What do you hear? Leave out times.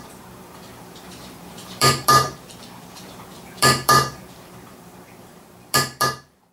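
Metal leather-stamping tool (a small circle seeder) struck with a mallet into leather on a granite slab.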